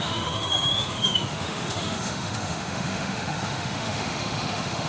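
Busy street traffic: a steady rumble of motorcycles and other vehicles on a crowded road, with a brief high whistling tone about a second in.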